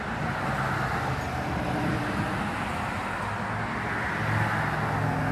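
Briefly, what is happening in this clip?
A car passing on the street.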